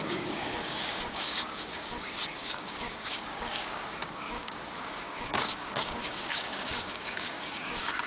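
Handling noise at a sewing machine: fabric rustling and sliding over the metal bed, with scattered small clicks, the two sharpest about five and a half seconds in. The machine itself is not running.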